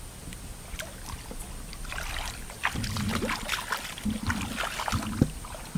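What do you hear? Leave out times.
Water splashing and sloshing in irregular bursts as bare feet wade and hands grope through a shallow muddy ditch, catching fish by hand.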